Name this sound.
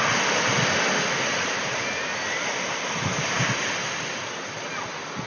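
ocean waves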